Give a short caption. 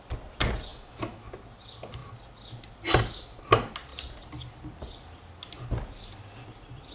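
Scattered clicks and knocks of small parts being handled on a wooden workbench.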